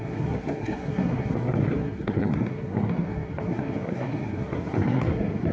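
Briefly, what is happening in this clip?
Aerial fireworks bursting in quick succession.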